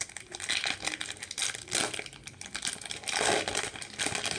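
Foil booster-pack wrapper torn open by hand, crinkling in a string of irregular rustles, the loudest about halfway through and again about three quarters of the way through.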